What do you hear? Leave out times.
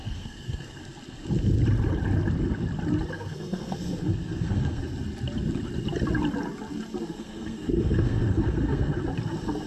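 Scuba regulator breathing underwater: short hissing inhales alternating with long bubbling exhales, about four breaths.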